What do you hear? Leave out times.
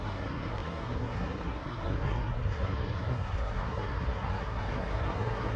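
Motorcycle riding at highway speed: steady engine note under heavy wind rush on the microphone.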